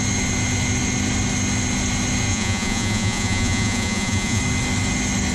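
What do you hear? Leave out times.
Cabin noise of a twin-engine Kamov Ka-226 helicopter with its side door open: the engines and coaxial rotors run steadily, a constant high turbine whine over a dense, even roar.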